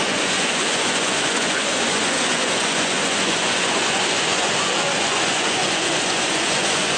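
Heavy rain pouring steadily onto a tent roof: a loud, even hiss.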